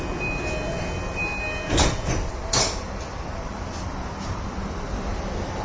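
Yamanote Line train doors closing: a high warning beep sounds about once a second, then the sliding doors shut with a loud knock a little over one and a half seconds in. The train's steady running rumble follows.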